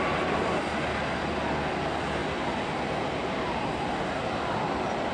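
Jet engines of a taxiing Airbus A380, four Rolls-Royce Trent 900 turbofans at low taxi thrust: a steady rushing noise with faint whining tones that slide down in pitch.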